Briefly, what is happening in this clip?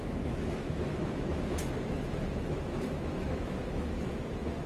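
Running noise inside an articulated city bus: a steady low engine and road rumble.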